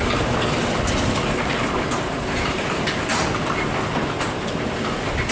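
Overhead sectional garage door closing under its electric opener: a steady rattling rumble as the door rolls down its tracks, with a few sharp clicks about one and a half, three, four and five seconds in. It is closing normally, the photo-eye safety sensors no longer stopping it.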